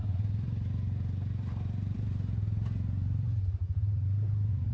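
Motorcycle engine running steadily with an even low pulse, briefly faltering about three and a half seconds in before picking up again.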